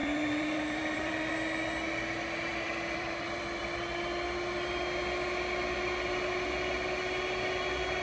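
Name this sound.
stand mixer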